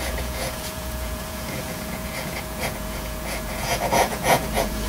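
Pen tip scratching across paper in short drawing strokes, faint, with a quick run of louder scratches about four seconds in.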